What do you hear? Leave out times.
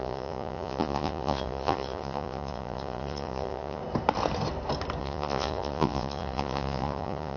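Caterpillar 305.5E2 mini excavator's diesel engine running steadily under hydraulic load, its pitch wavering slightly, while the bucket digs at and pries out a tree stump. Repeated sharp cracks and crunches of roots and wood breaking are heard throughout.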